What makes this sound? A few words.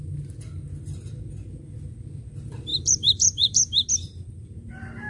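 tit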